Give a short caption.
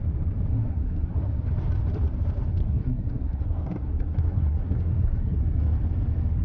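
Bobcat mini excavator's diesel engine running steadily, heard from inside the operator's cab while the machine moves an old motor home.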